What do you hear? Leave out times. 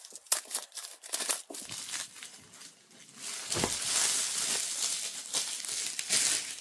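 Packaging being handled and unwrapped: crinkling and rustling with scattered clicks.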